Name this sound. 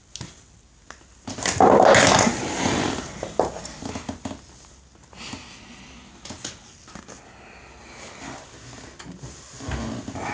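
phone handling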